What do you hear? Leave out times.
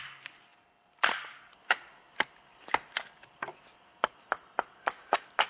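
Hatchet chopping wood on a stump chopping block.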